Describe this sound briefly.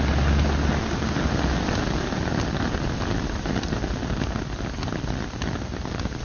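Steady rain falling on tent fabric, with wind.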